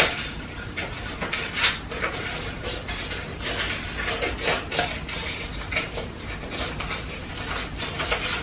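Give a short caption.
Scissors snipping through a sheet of paper in an irregular run of short cuts, with the paper rustling as it is turned to follow a curvy outline.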